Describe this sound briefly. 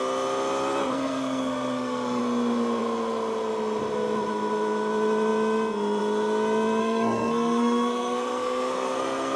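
Yamaha YZF-R6's inline-four engine through an Akrapovic megaphone slip-on exhaust, running at steady moderate revs while riding. Its pitch rises and falls gently.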